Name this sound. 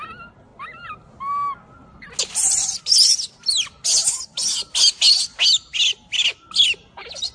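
monkey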